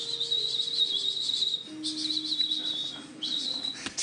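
A loud, high-pitched warbling whistle in three blasts: a long one, a shorter one, and a brief one near the end, each opening with a quick rise in pitch.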